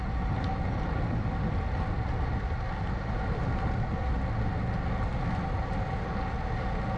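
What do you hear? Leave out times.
Steady wind and road noise from riding at speed with a mounted action camera, with a steady faint hum and a few brief high ticks.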